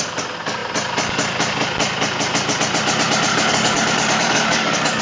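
1981 Yamaha RX-S's two-stroke single-cylinder engine running at idle with an even, rapid pulsing exhaust beat, having just been brought to life after refusing to start.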